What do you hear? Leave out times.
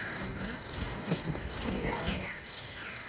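Crickets chirping faintly in a steady, evenly pulsed high trill.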